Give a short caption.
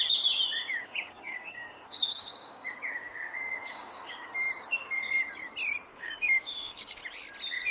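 A chorus of many small birds singing and chirping, with overlapping whistles and fast trills, over a faint steady hiss.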